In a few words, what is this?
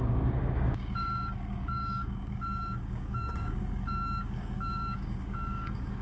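backup alarm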